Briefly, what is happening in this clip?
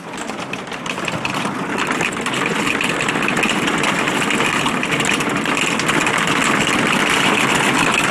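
Hail pelting a vehicle's roof and windows, heard from inside the cab: a dense, continuous rattle of countless small impacts.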